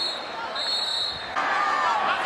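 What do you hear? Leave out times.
Stadium crowd noise of many voices.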